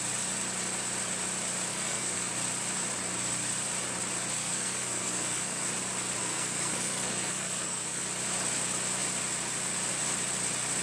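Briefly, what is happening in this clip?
A Craftsman 524 snowblower's 5 hp Tecumseh engine is pull-started. Several short pulls on the recoil starter each turn it over briefly.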